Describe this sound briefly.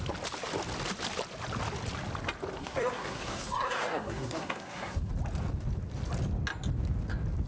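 Water splashing and sloshing as a landing net is dipped into a net pen of steelhead and lifted out streaming water, with fish thrashing at the surface.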